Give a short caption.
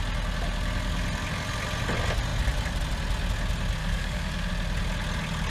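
Petrol engine of a 1936 Dennis 4-ton lorry idling with a steady low throb as the lorry rolls down the ramps of a low-loader trailer.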